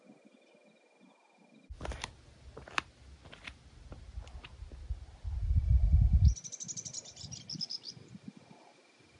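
Wind on the microphone as a low rumble, loudest for about a second near the middle and cutting off suddenly, with a few light clicks and scuffs. Just after it, a bird gives a quick run of high chirps.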